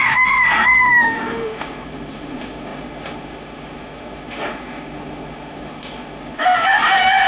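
A rooster crowing twice in the background. The first call lasts about a second at the start and the second comes near the end, each trailing off downward, over a steady low hum.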